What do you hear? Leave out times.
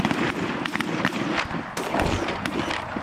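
A volley of shotgun blasts from several goose hunters firing at once, the shots coming thick and overlapping.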